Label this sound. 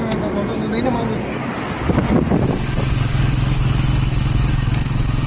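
motorcycle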